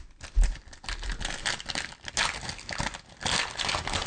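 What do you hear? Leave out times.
Metallised foil trading-card pack wrapper being torn open and crinkled by hand.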